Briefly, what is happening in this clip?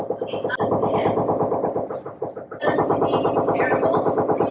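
Construction drilling in the building: a rapid, steady hammering.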